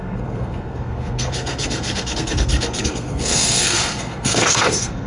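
Felt-tip marker scribbling quickly back and forth on paper. The sheet of paper then rustles and slides across a wooden table, loudest a little before the end.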